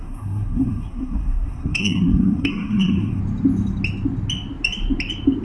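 Whiteboard marker squeaking on the board as words are written: a run of faint, short squeaks, one per stroke, starting about one and a half seconds in and coming faster toward the end.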